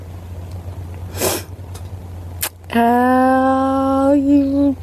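A woman's voice holding one long drawn-out 'ahh' on a steady pitch for about two seconds, starting about three seconds in and wavering slightly near the end.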